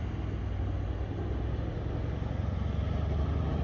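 Mercedes coupe's engine as it pulls away and drives past, a low steady engine note that grows louder as the car comes closer.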